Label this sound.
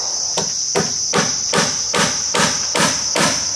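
hammer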